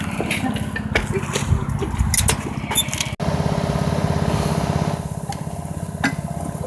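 A small engine running steadily under sharp clacks and knocks, the loudest about two seconds in. After a sudden cut a little before halfway, the engine runs on alone with one more knock near the end.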